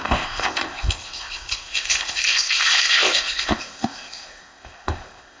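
Baseball trading cards being handled and shuffled: cards sliding and clicking against one another, with a longer scraping rustle about one and a half seconds in and a few single clicks near the end.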